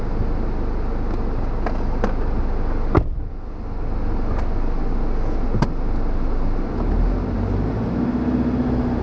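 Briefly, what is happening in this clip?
A four-wheel drive's engine running steadily, heard from inside the cab, with a few sharp clicks.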